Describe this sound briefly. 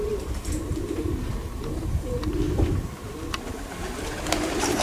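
Racing pigeons cooing over and over, short rising-and-falling coos, with a low rumble underneath.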